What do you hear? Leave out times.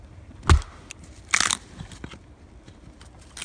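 Wood being cut with hand tools. First three heavy chopping strikes.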